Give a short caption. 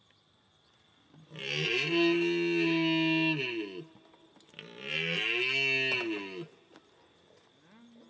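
Long, drawn-out animal calls.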